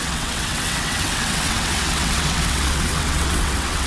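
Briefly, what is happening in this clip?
Cars and a motorcycle driving through floodwater covering a street, with a steady rush of splashing water and tyre noise.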